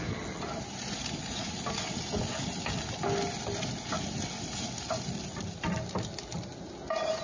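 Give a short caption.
Scrambled eggs sizzling in a cast iron skillet while a wooden spoon stirs and scrapes them.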